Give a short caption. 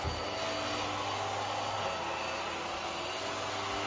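Hart stick vacuum running on carpet.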